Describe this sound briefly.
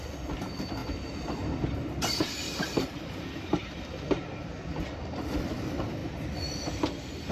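Class 37 diesel locomotive's English Electric V12 engine passing close by.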